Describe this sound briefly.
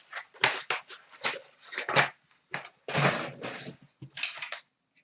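Irregular rustling, crinkling and tearing of card packaging as a hockey card box is opened and its packs are taken out and handled. Scattered short clicks and scrapes of cardboard and cards run through it.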